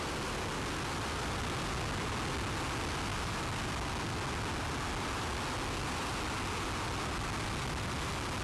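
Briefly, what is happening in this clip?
RS-25 liquid-hydrogen/liquid-oxygen rocket engine firing during a hot-fire test: a continuous rushing exhaust noise that holds an even level throughout.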